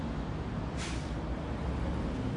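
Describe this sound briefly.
Steady rumble of city road traffic.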